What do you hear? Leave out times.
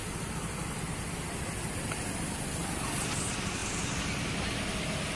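Large coach bus's diesel engine running steadily at low revs as the bus creeps forward toward the fuel pump.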